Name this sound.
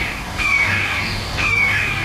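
hawk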